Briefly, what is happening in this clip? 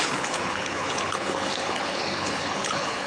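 A person eating with his hands: faint chewing and scattered small clicks as meat is picked off the bones of a small cooked bird.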